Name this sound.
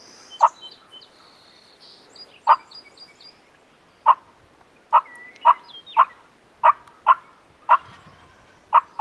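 turkey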